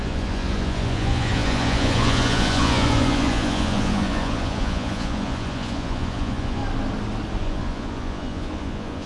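Street traffic: a motor vehicle passes, swelling to its loudest about two to three seconds in and then fading, over a steady low hum.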